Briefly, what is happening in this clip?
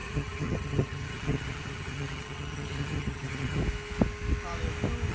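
Everything Bee Vac bee vacuum running steadily with a constant whine while its hose takes a bee swarm off a picnic table, with uneven low thumps and rumbles over it.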